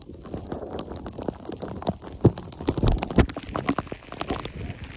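Rain falling on the phone and on rain gear close to the microphone: a dense run of irregular taps. Several heavier knocks about two and a half to three and a half seconds in come from handling the phone as it is swung around.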